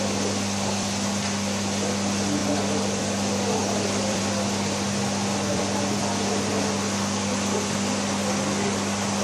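Steady mechanical hum at a fixed low pitch under an even rushing hiss, unchanging throughout: aquarium system equipment, such as water pumps and aeration, running on a marine fish quarantine tank.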